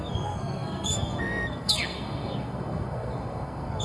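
Sheepdog handler's whistle giving a command to a working dog. A short high note and a brief steady note are followed about two seconds in by a loud, fast falling note.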